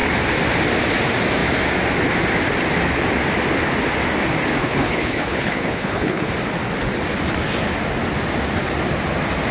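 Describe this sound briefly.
Creek cascades rushing steadily, the water running high after heavy rain.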